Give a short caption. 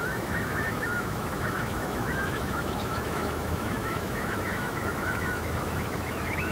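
A large, distant flock of coastal waterbirds calling all at once: a faint, continuous chatter of many overlapping honking calls.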